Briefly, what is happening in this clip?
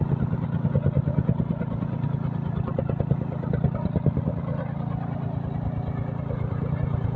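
Gasoline tamping rammer running, its small engine humming steadily under rapid, repeated thumps of the foot plate pounding loose soil.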